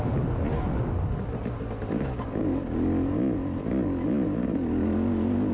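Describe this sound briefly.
Dirt bike engine under hard riding, its pitch climbing and dropping back again and again as the throttle is worked through the gears.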